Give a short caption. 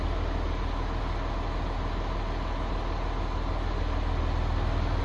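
Diesel engine of a MAN TGX 26.480 tractor unit, a 480 bhp common-rail Euro 6 engine, idling steadily with a low, even rumble.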